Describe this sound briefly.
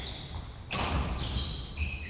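Badminton doubles rally: sharp cracks of racket strings hitting the shuttlecock, several in quick succession, with short squeaks of court shoes and thudding footwork on the wooden floor. The hits ring on in a large echoing hall.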